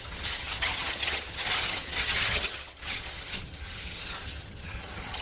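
Parchment baking paper rustling and crinkling as a sheet is unrolled and smoothed on a countertop: an irregular run of papery crackles, with a brief lull about two and a half seconds in.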